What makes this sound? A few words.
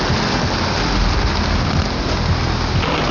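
rain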